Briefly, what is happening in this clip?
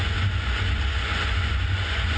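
Snowmobile engine running steadily at speed, with a strong low rush of wind over the microphone.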